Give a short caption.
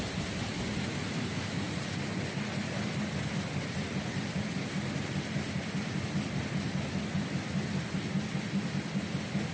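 Flexo printing machine with inline roll die punching unit running at speed, printing paper cup fans from a roll: steady machine noise with a fast, even low pulse under a constant hiss.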